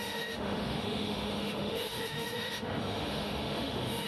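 Band saw running steadily, its blade rasping as it cuts through a thick chunk of raw katla carp.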